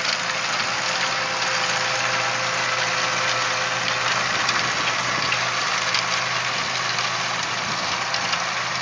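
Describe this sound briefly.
Case IH Puma 240 CVX tractor running under load as it pulls a Kuhn seven-furrow reversible plough, its engine growing steadily louder as it draws near.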